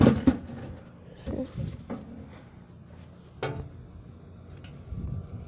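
Curbside mailbox being opened and mail taken out: two loud clanks right at the start, a few softer knocks, and one sharp click a little past halfway.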